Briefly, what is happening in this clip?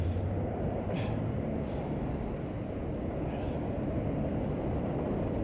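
Traffic on an adjacent multi-lane city road, heard over steady wind rush on a bicycle-mounted action camera.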